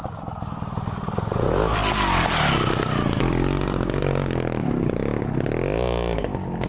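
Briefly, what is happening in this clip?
Beta Rev3 270 trials bike's single-cylinder two-stroke engine blipping and revving in short bursts, the revs rising and falling again and again as the bike works over rocks. The loudness jumps abruptly a few times.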